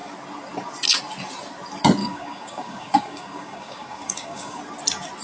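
Four short, sharp clicks over faint room tone, the loudest about two seconds in.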